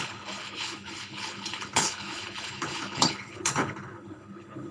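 Metal spatula scraping and knocking against an aluminium kadai as dry red chillies are stirred and roasted in it, the chillies rustling against the metal, with several sharp clinks, the loudest a little past three seconds in. The stirring stops about four seconds in.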